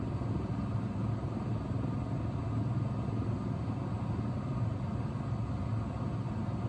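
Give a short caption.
Helicopter hovering low over the ground, its rotor and turbine engines making a steady, unbroken noise.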